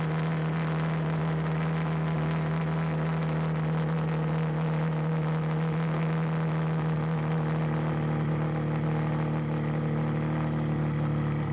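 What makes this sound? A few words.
car engine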